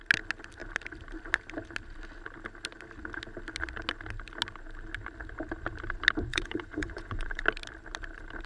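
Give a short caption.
Choppy water slapping against a plastic fishing kayak's hull, with many irregular sharp taps and knocks on the boat.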